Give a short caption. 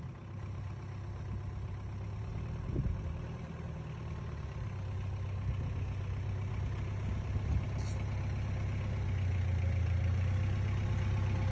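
Jeep Willys engine idling with a steady low exhaust note.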